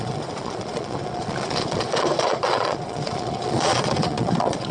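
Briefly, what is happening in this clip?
Small outboard motor idling steadily, with a few knocks and several bursts of splashing as a lobster pot's line is pulled up by hand over the side of the boat.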